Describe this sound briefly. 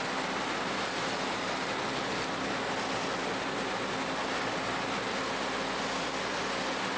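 Steady, loud rushing hiss of wet-mix shotcrete being sprayed from the nozzle of a Sika–Putzmeister spraying machine, with the machine's engine and pump running beneath it.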